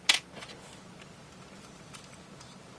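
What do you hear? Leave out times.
Small clicks of snap-fit plastic model-kit parts being handled and pressed together.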